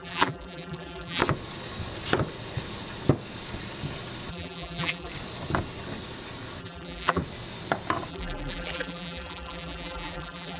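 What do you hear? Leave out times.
Water running into a large stock pot of dried anchovies and kelp, splashing on the surface. Short knocks and splashes come again and again as onion pieces are dropped in and the metal pots clank.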